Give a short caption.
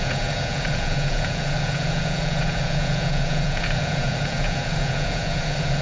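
Cessna 182's piston engine and propeller running steadily on final approach, heard from inside the cockpit.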